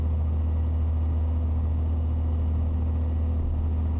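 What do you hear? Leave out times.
Truck's diesel engine running steadily with the power take-off engaged while the load is dumped.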